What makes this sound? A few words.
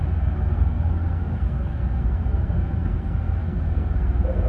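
engine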